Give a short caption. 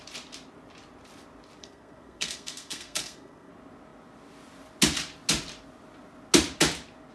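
Sharp knocks and clicks from paint pens and art materials being handled and tapped against the wall panel.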